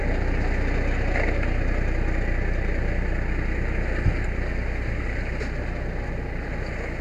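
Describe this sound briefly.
Fire engine driving, heard from inside the crew cab: a steady engine and road rumble.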